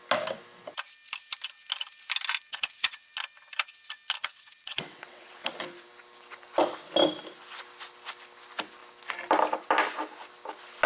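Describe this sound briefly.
Irregular clanks, knocks and clinks of heavy iron post-vise parts and wrenches handled on a wooden workbench as the old blacksmith's vise is taken apart for cleaning.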